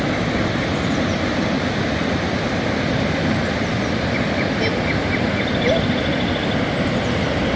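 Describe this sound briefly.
Steady rushing of a river.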